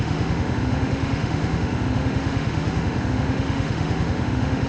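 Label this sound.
engine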